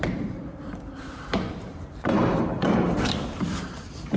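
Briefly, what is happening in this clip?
Footsteps climbing the wooden stair-ramp of the Great Pyramid's Grand Gallery.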